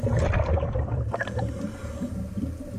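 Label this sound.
diver bubbles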